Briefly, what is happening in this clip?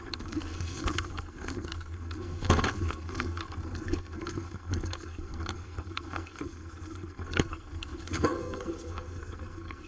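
Mountain bike riding down a leaf-covered dirt trail: tyres rumbling over the ground.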